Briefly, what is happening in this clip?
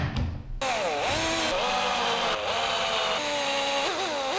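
A few clicks and a knock.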